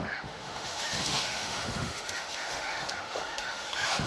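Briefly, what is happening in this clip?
A large flock of snow geese calling continuously, a dense chorus of many overlapping honks.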